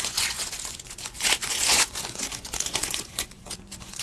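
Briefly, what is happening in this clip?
Foil trading-card pack being torn open.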